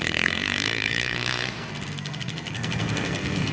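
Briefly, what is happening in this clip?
Several small two-stroke dirt bike engines idling and revving, their pitch rising and falling over and over, with louder high revs a few times.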